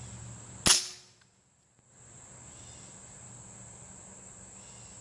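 A single shot from a Benjamin Bulldog big-bore air rifle about a second in: one sharp crack firing a nail-tipped hollow-point slug at a steel plate. Crickets chirp faintly afterwards.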